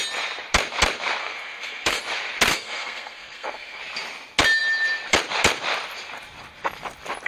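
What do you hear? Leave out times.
Semi-automatic pistol firing about twenty shots in fast pairs and short strings.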